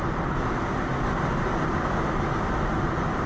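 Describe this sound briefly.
Steady road and tyre noise with the engine of a car cruising at about 58–59 mph on the highway, heard from inside the cabin.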